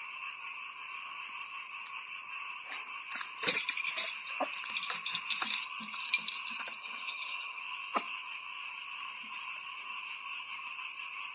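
A steady night chorus of calling insects and frogs, droning at several high pitches with a fast, even flutter, and a few faint knocks and clicks scattered through it.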